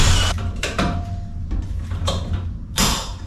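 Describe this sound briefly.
Power-tool and hand-tool work on metal panels.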